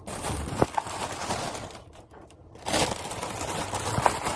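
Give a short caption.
Thin plastic carrier bag rustling and crinkling as it is untied and food containers are pulled out of it. The rustling comes in bursts with brief pauses.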